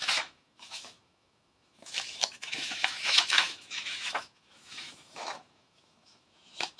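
Paper pages of a book being leafed through, with several short rustles and one longer stretch of rustling in the middle.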